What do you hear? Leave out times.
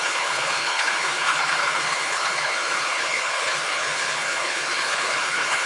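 Electric hand mixer running steadily, its beaters whisking whole eggs, sugar and vanilla in a glass bowl.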